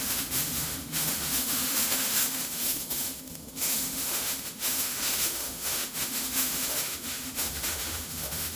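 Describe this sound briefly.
Crinkling and rustling of loose disposable plastic gloves as hands squeeze and roll a kimbap on a wooden cutting board, in soft, uneven bursts.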